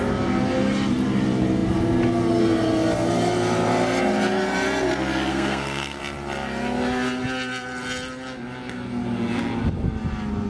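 Several sport motorcycles racing past on a circuit, their engines revving hard through the gears, several engine notes rising and falling over each other. The sound eases a little about halfway through, and another pack passes near the end.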